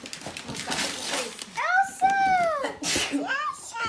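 A toddler's excited high-pitched squeals without words, one long arching cry in the middle and a shorter one near the end, over light rustling as a cardboard toy box with a plastic window is handled.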